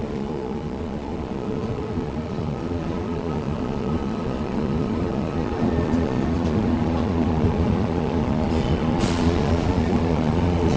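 Passenger train coaches rolling slowly past a station platform: a steady rumble of wheels on the rails that grows a little louder toward the end, with a brief high hiss about nine and a half seconds in.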